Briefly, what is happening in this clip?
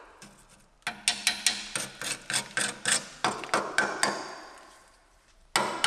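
A steel screwdriver jabbed and knocked repeatedly against the rust-covered steel tubes of a Noble's spaceframe chassis, probing the corroded tubing.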